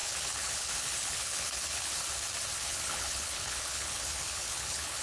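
Chopped onions, garlic, green onions and cilantro sizzling in olive oil in a frying pan: a steady hiss with a few faint ticks. It drops a little quieter just before the end.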